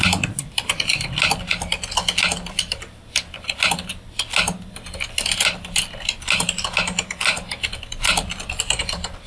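Typing on a computer keyboard: an irregular run of key clicks as a sentence is typed out.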